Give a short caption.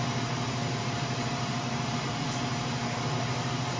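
Ender 3 Pro 3D printer's cooling fans running with a steady hum and a thin, steady whine above it while the nozzle heats.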